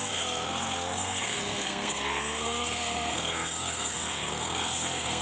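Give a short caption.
Backpack brush cutter's small petrol engine running at high speed while cutting tall grass, its pitch rising and dipping over and over as the cutting head takes and sheds load.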